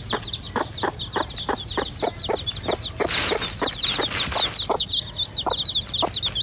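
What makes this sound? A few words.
chicks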